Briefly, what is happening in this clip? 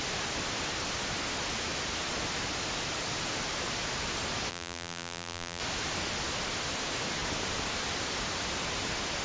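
Loud, steady hiss of static, like white noise, with no speech audible through it.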